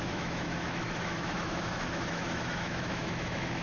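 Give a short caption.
Truck's engine and road noise inside the cab at highway speed, a loud steady drone.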